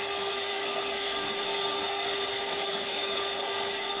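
Electric hand mixer running at a steady speed, its motor humming and whining as the beaters whisk eggs and sugar in a steel bowl into a froth.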